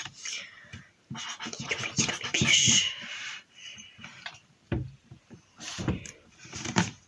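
Red felt-tip marker scratching on paper in short writing strokes, with a soft knock about four and a half seconds in.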